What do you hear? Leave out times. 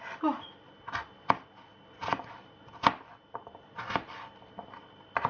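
Knife chopping butternut squash on a cutting board.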